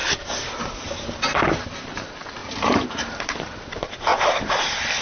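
Plastic bowls being handled: one is set down on a table with a sharp knock about one and a half seconds in, followed by a smaller knock and a few light clicks and rustles.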